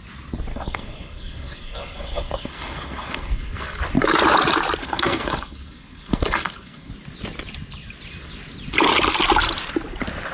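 Water splashing and sloshing in two bursts, about three and a half seconds in and again about eight and a half seconds in, as a small caught crappie is dropped into water; small knocks and rustles of handling come in between.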